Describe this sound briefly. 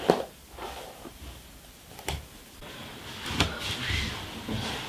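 Rustling of bedding and a few light knocks as someone moves about and sits down on a bed, over a steady low hiss.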